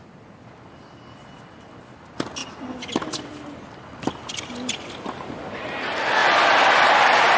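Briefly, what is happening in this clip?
A tennis rally with sharp pops of racket strings hitting the ball.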